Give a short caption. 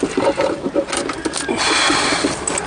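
A new battery being shifted and pressed by hand into its compartment under the floor of a 2013 Smart Car.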